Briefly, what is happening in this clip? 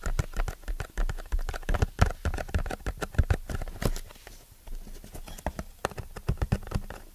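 Fingernails tapping and scratching rapidly on a thin printed cardboard box held close to the microphone, with dull bumps from handling, in several busy stretches separated by short quieter pauses.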